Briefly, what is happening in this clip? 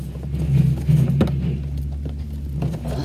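Cardboard toy box with a clear plastic window being handled while its flap is pushed shut: rustling and scraping with a few sharp clicks, over a steady low hum.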